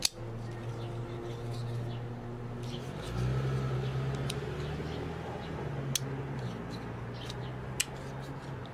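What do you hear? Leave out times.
Fox FX-590 Chiroptera folding karambit knife being opened and closed by hand.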